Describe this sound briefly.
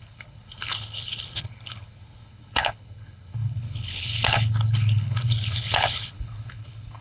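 Wet squelching and squishing as ripe palmyra palm fruit is squeezed by hand, pulp dripping into a steel bowl, in repeated short bursts.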